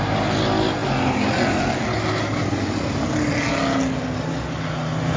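A pack of dirt-track stock cars racing, their engines running hard, with the pitch rising and falling as the cars go through the turn.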